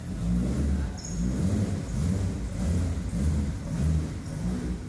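BMW E36 M3's straight-six engine revving as the car pulls away at low speed. The loud, low engine note rises and falls in quick pulses.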